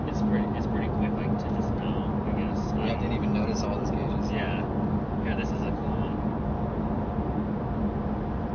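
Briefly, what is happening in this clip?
Nissan GT-R R35's twin-turbo V6 and tyres heard from inside the cabin while cruising at freeway speed: a steady drive noise with a constant low hum.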